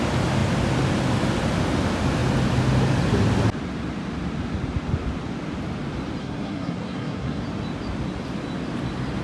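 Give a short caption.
Steady rushing noise of flowing river water.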